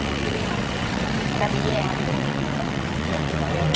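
Street ambience dominated by the steady low hum of a vehicle engine idling, with faint voices of passers-by. A single sharp click comes just before the end.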